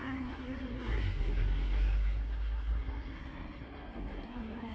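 Level-crossing barriers rising, their motor giving a steady low hum throughout, under heavy wind rumble on the microphone.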